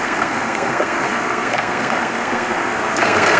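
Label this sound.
sewing machine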